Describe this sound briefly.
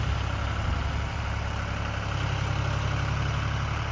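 John Deere 5039 tractor's three-cylinder diesel engine running steadily under load as it pulls a fully loaded soil trolley.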